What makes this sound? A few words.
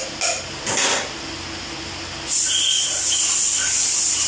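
metal parts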